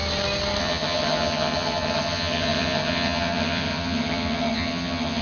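Ice-chipping snow machine running steadily as it grinds block ice and blows it out through a hose, a machine hum that rises slightly in pitch over a rushing noise.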